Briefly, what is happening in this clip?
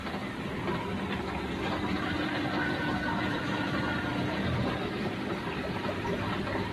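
Aquarium water pump or filter outflow splashing into the tank water.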